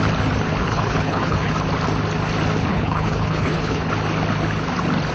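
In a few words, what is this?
motorboat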